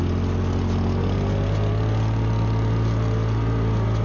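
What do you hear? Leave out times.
Side-by-side UTV engine running hard at speed on a dirt trail.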